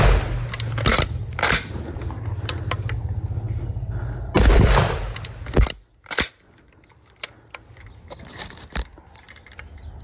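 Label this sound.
shotgun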